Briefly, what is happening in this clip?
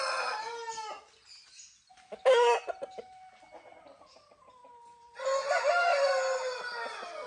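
Aseel gamefowl roosters crowing.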